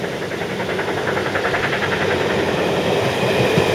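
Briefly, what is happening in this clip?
A train of passenger coaches rolling past on the rails, a steady rumble with wheel clatter.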